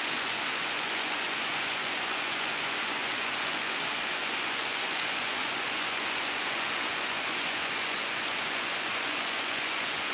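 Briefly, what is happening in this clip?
Heavy rain pouring down steadily, an even hiss that neither rises nor falls.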